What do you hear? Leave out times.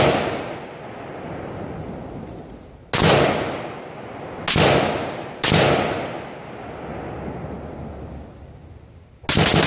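Rifle shots.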